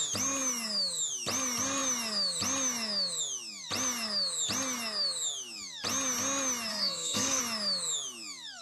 Sound effects > Vehicles
recorded at mobil phone
blender, machine, phone